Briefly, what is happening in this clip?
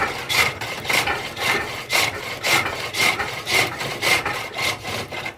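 Hook tool cutting into the hollow of a wooden box spinning on a treadle-driven pole lathe, a steady rhythm of short scraping cuts with each stroke of the lathe.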